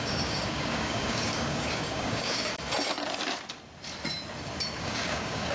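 Heavy steel tie-down chains clanking and rattling against a metal aircraft cargo floor as they are worked loose from a tank, over a steady loud background noise. The background drops away briefly about halfway through.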